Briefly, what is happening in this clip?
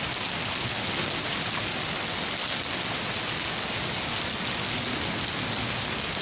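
Rain falling steadily, an even hiss with no let-up.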